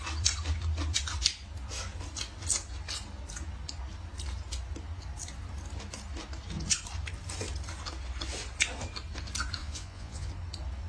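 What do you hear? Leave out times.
Chewing stir-fried food, with irregular crisp clicks and crunches, over a low steady hum.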